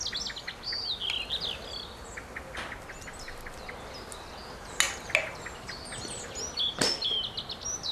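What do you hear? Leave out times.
A metal spoon stirring a creamy sauce in a ceramic bowl, scraping and clinking against its sides.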